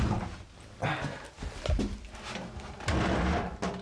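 An old wooden sliding door dragged along its track in several rough, jerky scrapes and knocks.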